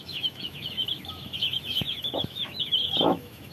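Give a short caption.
A crowd of day-old chicks peeping continuously in high, rapid chirps, with the mother hen giving short, low clucks now and then.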